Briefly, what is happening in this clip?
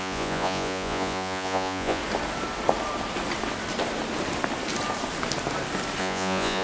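Footsteps and sharp clicks on a hard tiled floor over a steady background murmur of a crowd.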